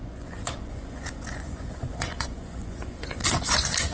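A few light clicks, then about a second of crinkly rustling near the end as a folded paper instruction sheet is handled and unfolded.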